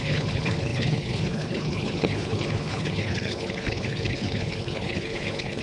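Air bubbling through the gasoline and water bottles of a homemade gasoline-vapour gas generator, over the steady hum of the small air pump that drives it.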